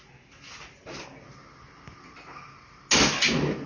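Gas stove burner being lit: two sharp igniter clicks about a third of a second apart near the end, after a few faint handling sounds.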